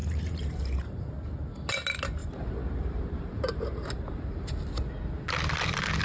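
Liquid poured into a stainless steel cocktail shaker, followed by sharp metal clinks as the shaker's cap is fitted. Near the end the shaker is shaken hard, with ice rattling inside.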